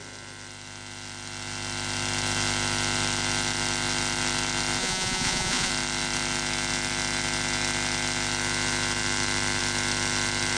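Steady electrical mains hum with a stack of overtones from an amplified sound system. It dips in level about half a second in, then rises and holds steady from about two and a half seconds in.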